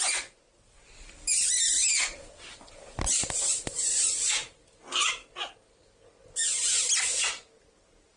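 Black-tailed prairie dog giving a run of jump-yip calls: about five high, drawn-out yips, each under a second long, with a couple of sharp knocks in the middle. The jump-yip is the excited display call of a contented prairie dog.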